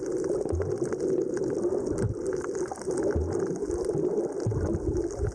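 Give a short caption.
Muffled water rushing and sloshing as heard by a camera held underwater, with irregular low thumps throughout.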